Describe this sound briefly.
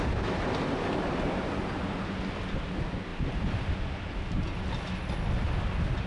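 Detachable chairlift terminal machinery (Doppelmayr CLD-260) running with a steady low hum, with a couple of brief whistling glides as the chair is carried out.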